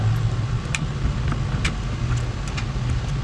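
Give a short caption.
A steady low machine hum runs throughout, with scattered sharp small metallic clicks and taps from a brake cable being handled and fitted at a bicycle disc-brake caliper.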